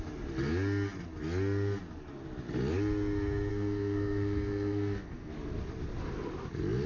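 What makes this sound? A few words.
moped engine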